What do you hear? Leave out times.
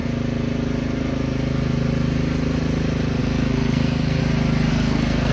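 Lawn tractor engine running while pulling a tow-behind dethatcher.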